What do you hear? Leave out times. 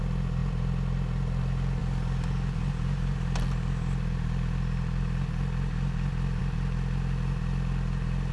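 Yamaha R6 inline-four engine dropping in pitch as the bike slows, with wind rushing over the microphone.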